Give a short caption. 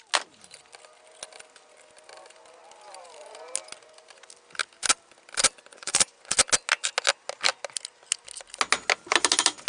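Hand cleaning of an old electric motor's metal housing.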